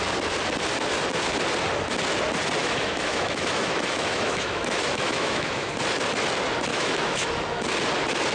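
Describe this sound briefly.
Fireworks display firing without a break: a dense, rapid run of bangs and crackles as shells and comets burst overhead.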